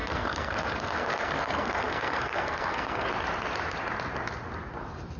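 Audience applauding: dense clapping that starts suddenly and fades out over about five seconds.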